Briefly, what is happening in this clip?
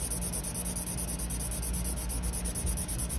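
Felt-tip marker scratching across paper in steady back-and-forth colouring strokes as a shape is filled in.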